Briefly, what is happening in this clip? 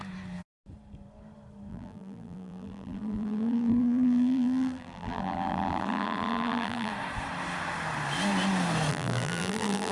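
Rally car engines at high revs. A Citroën rally car passes at full throttle, its engine note dropping briefly at each lift or gear change and climbing again. After a short cut, a Peugeot 205 rally car accelerates up through the gears and changes gear as it passes.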